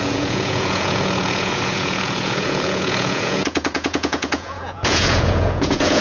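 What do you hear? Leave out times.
A light military helicopter runs steadily with a droning hum.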